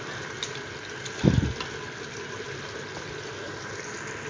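Beef pieces browning in hot oil in an aluminium pressure cooker, a steady faint sizzle, with one dull knock about one and a half seconds in.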